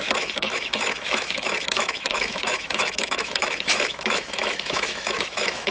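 A spoon whipping egg yolk and sugar into kogel mogel in a mug, clicking rapidly and steadily against the sides.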